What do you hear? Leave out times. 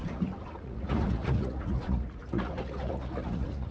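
Wind buffeting the microphone over a small boat on open water, with water lapping at the hull.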